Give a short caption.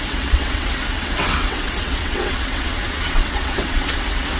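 Ground beef sizzling steadily in a frying pan on a gas burner, with a few faint knocks.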